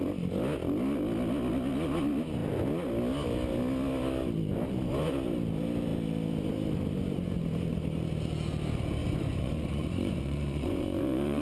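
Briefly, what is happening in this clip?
Yamaha motocross bike's engine, recorded on board, revving up and backing off over and over as the bike is ridden hard around a dirt track.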